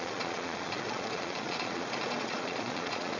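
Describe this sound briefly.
Riding a moving chairlift: a steady hiss with many faint, irregular ticks and rustles.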